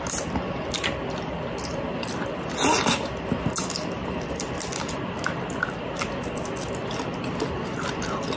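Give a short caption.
Close-miked chewing and crunching of crispy pata (crispy pork leg skin).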